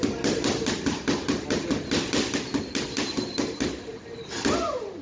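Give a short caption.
Boxing gloves striking hand-held pads in a gym.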